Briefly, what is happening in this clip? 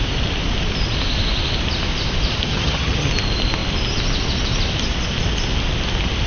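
Steady hiss from a Bushnell Trophy Cam trail camera's microphone, with faint woodland ambience.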